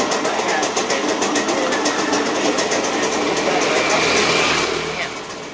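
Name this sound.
engine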